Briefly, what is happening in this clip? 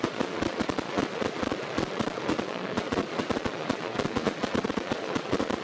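Professional fireworks display.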